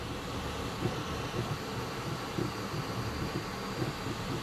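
Flashforge Adventurer 5M Pro 3D printer mid-print: a steady cooling-fan hiss, with the stepper motors whirring in short tones that keep shifting in pitch as the print head moves.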